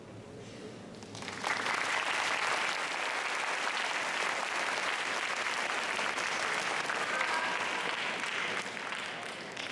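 Audience applause that starts suddenly about one and a half seconds in, holds steady, and dies away near the end.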